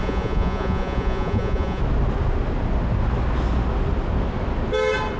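Steady city street traffic rumble, with one short vehicle horn toot about four and a half seconds in that is the loudest sound.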